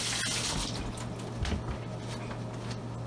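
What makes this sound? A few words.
faucet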